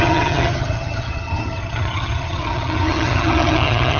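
Small flatbed truck's engine running loud and close as it pulls away, cut off sharply under a second in. Then steady street traffic, with a passing vehicle's engine rising in pitch near the end.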